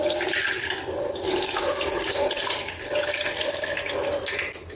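Water being poured from a plastic measuring jug into a blender jar packed with leaves: a faint, steady trickle that stops near the end.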